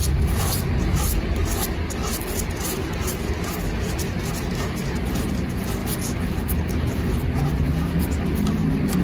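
A steel nut being spun off the threaded rear axle of a coaster-brake bicycle hub by a gloved hand. It makes faint, rapid scratchy ticks as it turns on the threads.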